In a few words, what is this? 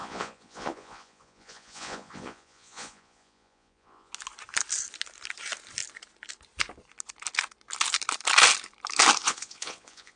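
plastic wrapping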